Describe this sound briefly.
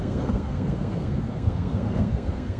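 Steady low rumble of motorboats running past, mixed with wind on the microphone.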